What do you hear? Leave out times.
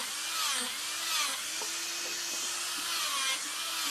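Angle grinder with a sanding disc sanding a curved wooden piece.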